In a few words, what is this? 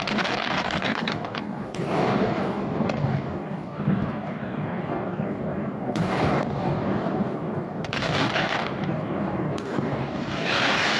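fireworks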